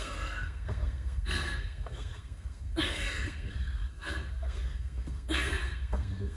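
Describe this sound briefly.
A woman breathing hard from exertion in a workout.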